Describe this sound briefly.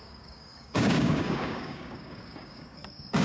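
Reloadable 5- and 6-inch canister firework shells firing from mortar tubes and bursting overhead.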